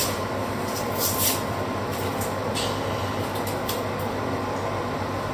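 Small kitchen knife scraping and nicking the papery skin of an onion as it is peeled by hand: a few short, crisp scratches, the loudest at the very start, over a steady low hum.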